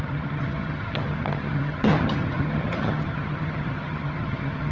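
A discus throw: two light shoe scuffs on the concrete throwing circle about a second in, then one loud, sharp thud about two seconds in as the discus strikes the cage's hanging backstop. A steady low hum runs underneath.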